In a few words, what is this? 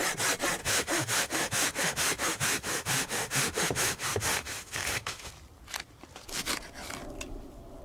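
hand saw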